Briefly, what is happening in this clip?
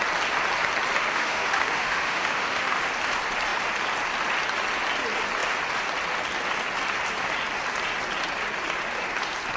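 Audience applause after a band piece ends.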